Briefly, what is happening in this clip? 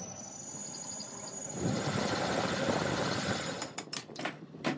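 Workshop machine noise from a run of short clips: a metal lathe running and turning a steel axle shaft, among other shop machinery. The steady running sound changes or breaks off abruptly several times as one clip gives way to the next.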